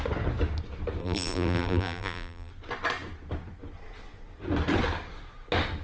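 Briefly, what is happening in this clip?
Hard plastic torque-wrench cases being shifted and pulled out of a metal tool chest drawer.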